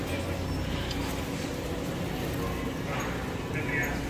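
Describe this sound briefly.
Supermarket produce-section room tone: a steady low hum with faint background chatter.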